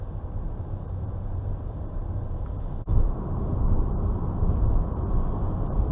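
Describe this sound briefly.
Car interior noise of engine and tyres on the road, low and steady while the car moves slowly through a turn.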